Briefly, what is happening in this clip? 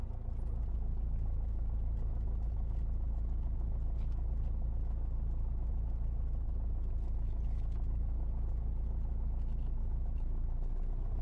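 The Cessna 172's single piston engine and propeller running at low taxi power, a steady drone heard inside the cabin. The drone dips briefly and changes slightly in pitch at a couple of points.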